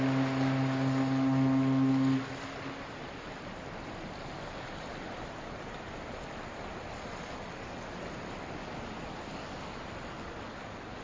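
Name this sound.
ship horn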